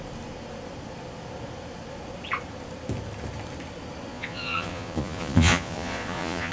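Budgerigar rolling a small ball across a wooden floor: light ticks and knocks of the ball and the bird's feet, with two short chirps about two and a half and four and a half seconds in and a louder knock about five and a half seconds in.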